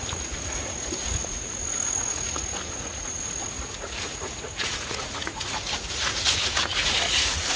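Footsteps crunching and shuffling through dry fallen leaves on a dirt trail, growing louder and crisper about halfway through. A steady high thin tone runs through the first half.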